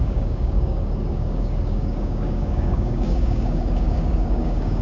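Mercruiser diesel inboard engine of an Arvor fishing boat running steadily at slow speed, a low, even rumble heard from on board.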